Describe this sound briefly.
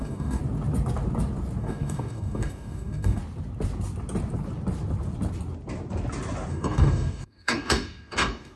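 Loaded flatbed trolley rolling along a concrete floor, its wheels rumbling and rattling and the cans and bottles in its plastic boxes jostling.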